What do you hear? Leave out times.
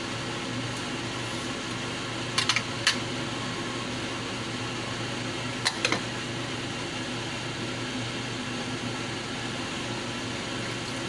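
A steady low appliance hum, with a few light clinks of a spoon and a glass lid against a metal saucepan.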